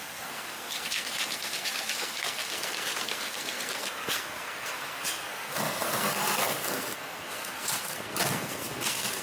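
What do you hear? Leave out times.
A cardboard shipping box being opened and unpacked: irregular bursts of rustling and crinkling from cardboard flaps and packing paper.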